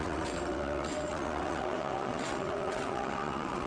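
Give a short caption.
BDŽ 75000 series narrow-gauge diesel locomotive running close by, its engine note rising in pitch, with a run of wheel clicks over rail joints.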